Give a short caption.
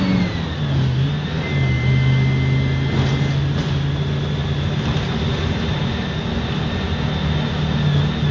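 Front-mounted diesel engine of a Mercedes-Benz OF-1519 city bus heard from inside the cabin while driving.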